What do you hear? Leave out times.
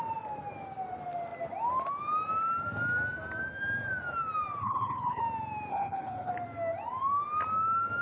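Emergency vehicle siren sounding a slow wail.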